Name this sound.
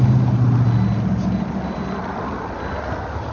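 vehicle engine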